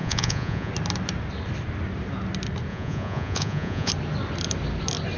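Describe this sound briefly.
Rear sight on the MKA1919 shotgun's carry handle being turned by hand: a series of small, sharp clicks in irregular clusters, typical of a sight knob's adjustment detents.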